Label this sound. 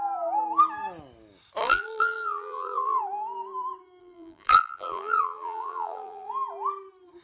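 dog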